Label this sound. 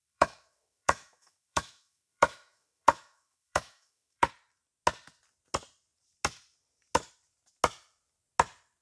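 hatchet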